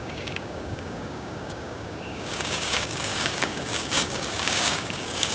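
Footsteps crunching through dry fallen leaves, a run of irregular crackling steps starting about halfway through.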